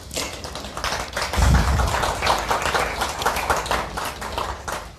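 Audience applauding with scattered clapping that dies away near the end, and a low thump about one and a half seconds in.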